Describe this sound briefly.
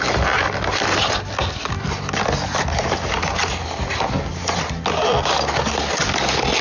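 Cardboard box being unboxed by hand: flaps pulled open and inner packaging slid out, with irregular scraping, rustling and sharp little clicks of card and a clear plastic tray.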